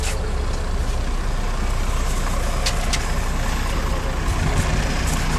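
Engine of a MAZ 105 articulated city bus idling at a stop, a steady low rumble that grows louder near the end, with a few short clicks.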